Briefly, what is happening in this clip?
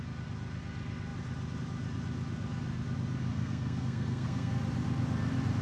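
Union Pacific freight train's diesel-electric locomotives approaching. The deep engine rumble grows steadily louder as the lead units come closer.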